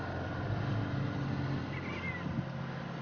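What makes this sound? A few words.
tractor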